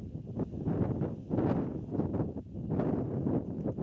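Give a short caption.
Wind buffeting the microphone.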